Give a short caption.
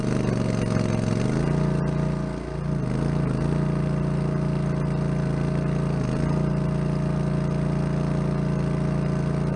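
Walk-behind chain trencher's gasoline engine running steadily at high speed while digging.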